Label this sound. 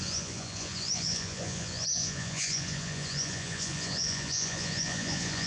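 bird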